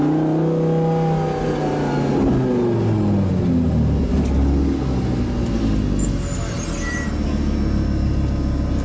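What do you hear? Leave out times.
Lamborghini Gallardo Super Trofeo's V10 engine heard from inside the cabin, rumbling at low revs.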